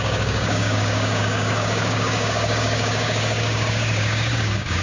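GMC truck's small-block 400 V8 idling steadily while the truck sits stuck in a mud puddle.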